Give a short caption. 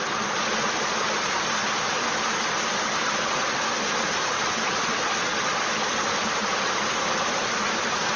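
Steady rush of a shallow forest stream running over rocks in small rapids.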